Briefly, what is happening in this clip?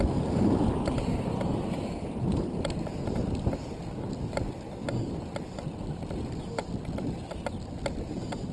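Wind rumbling on the microphone of a camera mounted on a moving handcycle, with road rumble and scattered sharp clicks and rattles from the machine.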